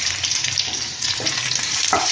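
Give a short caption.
Chopped onions, garlic and whole spices sizzling in hot mustard oil in a frying pan for a tadka, while a spatula stirs them with irregular scrapes and taps against the pan.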